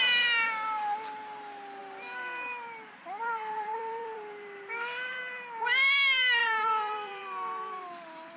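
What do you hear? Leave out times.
Two cats, a tabby and a black-and-white, yowling at each other in a territorial standoff.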